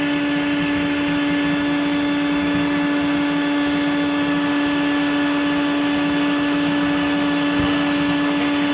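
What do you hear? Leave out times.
Bee vacuum running steadily, sucking live honeybees up through its hose: a constant motor hum at one even pitch over a rush of air.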